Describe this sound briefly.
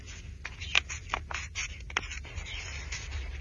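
Thin plastic nursery pot crackling and clicking as it is squeezed and worked in the hands to loosen the plant's root ball: a string of faint sharp clicks over a low steady rumble.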